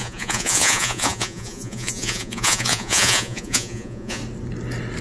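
Foil wrapper of a Magic: The Gathering booster pack crinkling and tearing as it is opened by hand, in a run of short, irregular rustles that stop about four seconds in.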